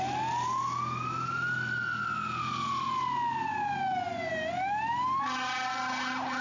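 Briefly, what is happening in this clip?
Fire engine siren winding up from low into a slow rising-and-falling wail.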